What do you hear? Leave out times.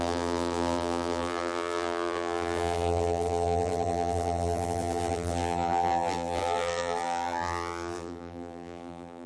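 MotoGP prototype racing motorcycles, four-cylinder 1000 cc engines, running at a fast idle with sharp throttle blips.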